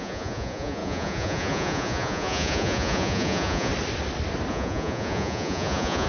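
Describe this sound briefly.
Sea waves breaking and washing on the shore, swelling up in three or four long surges, with wind rumbling on the microphone.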